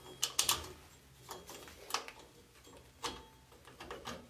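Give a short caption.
Scattered sharp metallic clicks and clacks, several with a brief ring, as rear drum brake hardware is handled: locking pliers are worked off the self-adjuster spring and lever, and the steel shoes and springs knock into place.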